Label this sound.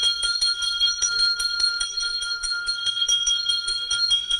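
bell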